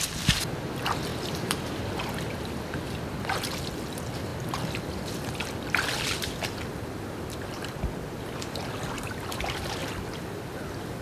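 Boots slogging through wet mud: a steady low sloshing rumble with scattered soft squelches and clicks.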